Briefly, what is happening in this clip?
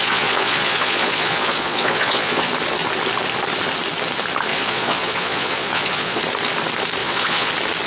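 Oil pouring into a frying pan, fairly quiet with a few faint tones.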